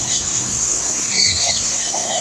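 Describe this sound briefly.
Small birds chirping repeatedly in the background, with short falling chirps and a few lower call notes, over a steady high-pitched hum.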